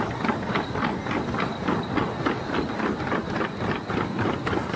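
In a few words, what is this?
footsteps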